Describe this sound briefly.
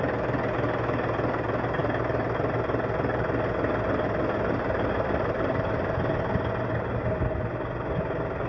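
Heavy-truck diesel engine of a 1999 Freightliner FLD120 dump truck idling steadily, heard up close with the hood open.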